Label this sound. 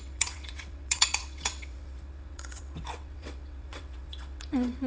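spoon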